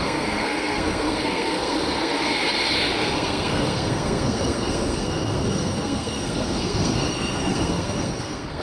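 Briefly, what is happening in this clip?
Steady engine and machinery noise of aircraft and ground-handling equipment on an airport cargo apron.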